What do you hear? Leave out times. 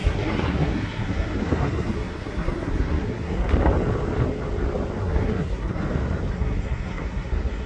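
Jet airliner landing.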